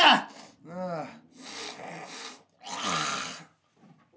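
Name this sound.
sneeze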